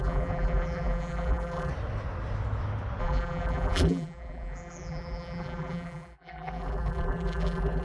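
Car bonnet lowered and shut with a single loud slam about halfway through, over a low steady rumble. Near the end a steady hum starts.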